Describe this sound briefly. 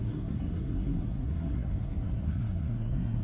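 Inside the cabin of a Fokker 100, the Rolls-Royce Tay turbofan engines run at low power as a steady low drone.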